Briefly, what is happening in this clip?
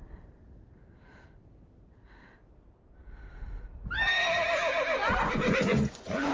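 A horse.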